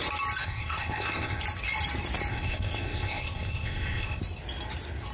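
Footsteps and dogs' paws crunching and rustling through dry fallen leaves on a forest trail. Light metal clinking sounds in the first couple of seconds, and the crunching thins out towards the end.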